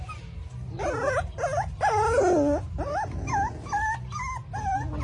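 Young puppies whimpering and yelping: about a dozen short, high cries in quick succession, each rising and falling in pitch.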